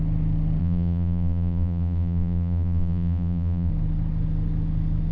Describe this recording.
In the fishing port, Zoom H2n MS+XY